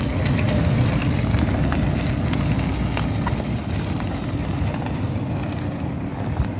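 Toyota Land Cruiser 70-series 4x4 driving away over a muddy dirt track: a low, rough rumble of engine and tyres that slowly fades as it pulls away.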